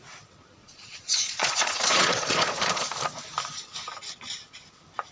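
Paper rustling and crinkling as a notebook page is turned, loudest for about two seconds and then fading, followed by a single light click near the end.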